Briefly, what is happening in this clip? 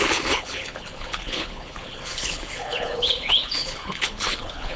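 People eating from bowls with chopsticks.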